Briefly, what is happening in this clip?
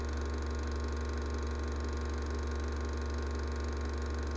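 Steady mechanical whir and hum of a 16mm cine projector running, with no change in pitch or level.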